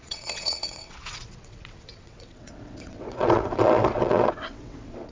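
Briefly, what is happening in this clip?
Kitchen prep sounds: knocks and clicks of raw beef being handled and cut on a wooden cutting board.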